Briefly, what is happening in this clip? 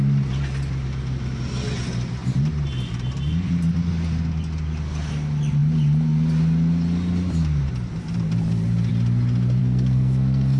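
Small car's engine heard from inside the cabin while driving, through a newly fitted aftermarket HKS-replica exhaust.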